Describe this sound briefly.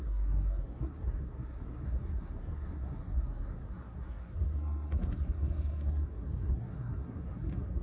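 Road and engine noise heard from inside a moving car: a heavy low rumble that swells and dips, with a faint engine note rising and falling several times.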